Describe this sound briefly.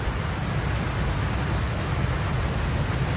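Storm noise: a steady rush of wind and rain, with heavy low wind rumble on the microphone.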